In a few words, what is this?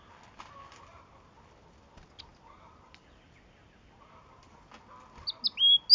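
tit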